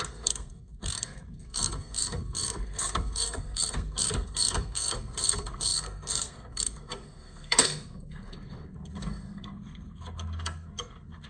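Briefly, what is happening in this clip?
Ratchet wrench clicking in quick, even runs of strokes as a bolt on the golf cart's front end is turned.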